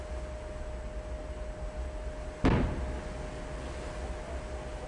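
A single loud, sharp blast of a warship's gun firing, about two and a half seconds in, over a steady low wind rumble and a faint constant hum.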